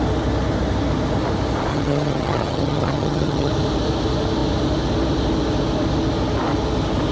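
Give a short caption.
Nanchang CJ-6 trainer's nine-cylinder radial engine and propeller running loud and steady, heard from inside the cockpit in flight.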